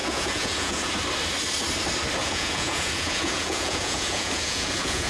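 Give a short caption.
Narrow-gauge freight train running, heard from an open gondola car: wheels rumbling and clattering over the rails, with steam hiss from the K-36 2-8-2 steam locomotive No. 481 working ahead. A steady, unbroken din.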